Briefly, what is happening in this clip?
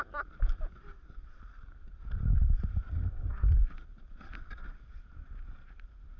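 Snowboard sliding and scraping over packed snow.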